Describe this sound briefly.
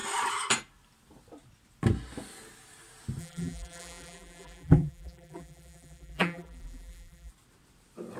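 Small metal parts of a Necchi Supernova sewing machine's handwheel assembly being handled and fitted by hand: scattered clicks and knocks against the tabletop and the machine.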